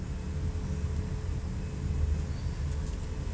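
A steady low rumble of background noise with a faint steady hum above it.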